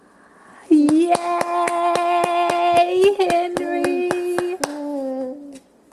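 Hands clapping steadily, about four claps a second, while a voice sings one long held "yaaay" on a nearly steady note. The clapping stops near the end, and the voice holds on a little lower for another second before cutting off.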